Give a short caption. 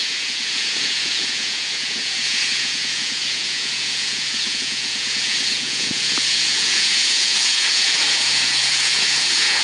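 Lockheed C-130H Hercules's four Allison T56 turboprops running as it powers up for takeoff.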